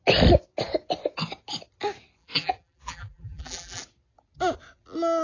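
A child's put-on coughing, a run of short coughs acted out to feign being sick, followed near the end by a longer moaning voice that slides down in pitch.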